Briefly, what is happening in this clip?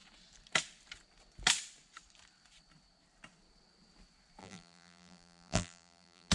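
A digging tool chopping into packed earth.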